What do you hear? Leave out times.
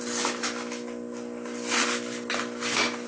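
Steady low electrical hum from a motorized display turntable spinning a diecast model truck.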